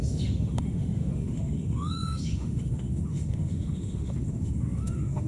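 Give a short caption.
Short chirping animal calls, repeated many times in quick runs, over a steady low rumbling background. A thin steady high tone runs underneath.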